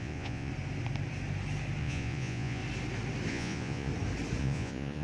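A steady low motor hum under an even hiss, with a couple of faint clicks about half a second and half a second in.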